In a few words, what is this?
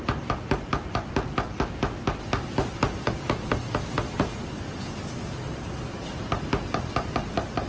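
knife chopping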